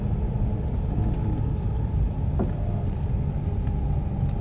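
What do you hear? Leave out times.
Dubai Metro train cabin while the train runs along the elevated track.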